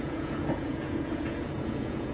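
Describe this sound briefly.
A machine running with a steady hum, with three sharp clicks or knocks along the way.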